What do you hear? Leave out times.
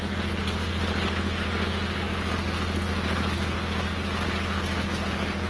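Fishing boat's engine running steadily, a low even drone, under a steady hiss of rain.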